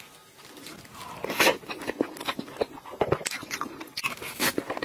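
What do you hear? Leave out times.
Close-miked eating sounds: a spoonful of soft layered taro cake with boba being eaten.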